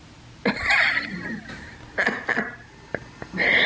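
A person laughing and coughing in a few short, sudden bursts.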